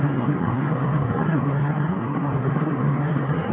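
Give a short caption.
Car driving at steady speed, heard from inside the cabin: a continuous low hum of engine and tyre road noise.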